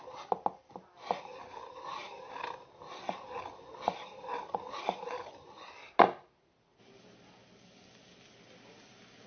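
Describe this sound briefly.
Wire whisk beating pancake batter in a bowl.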